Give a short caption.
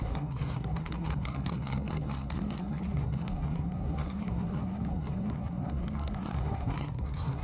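Vehicle engine idling low.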